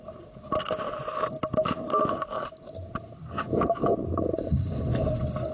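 Underwater sound of a scuba dive: irregular surges of bubbling and scattered clicks and knocks over a faint steady hum.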